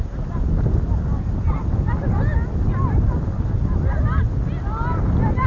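A flock of geese honking: many short overlapping calls, growing busier from about one and a half seconds in.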